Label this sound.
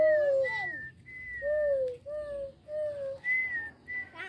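whistling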